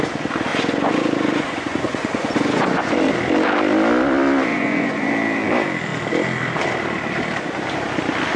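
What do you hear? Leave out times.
Kawasaki KX-F four-stroke motocross bike heard from on board, ridden hard on a dirt track: the engine's revs rise and fall again and again with the throttle and gear changes. Short knocks and rattles from the bumpy ground run through it.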